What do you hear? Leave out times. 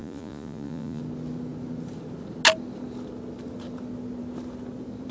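A steady low mechanical hum.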